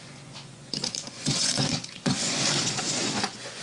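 Several sharp clicks from a box cutter, its slider clicking as the blade is run out, followed by a softer scrape of the blade and hand against a cardboard shipping box.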